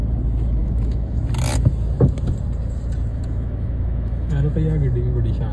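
Steady low rumble of a car heard from inside the cabin, with a short hiss about one and a half seconds in and a sharp click just after it. Voices come in near the end.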